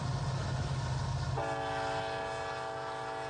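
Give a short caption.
Union Pacific freight train's lead diesel locomotives approaching, their low engine rumble building steadily louder.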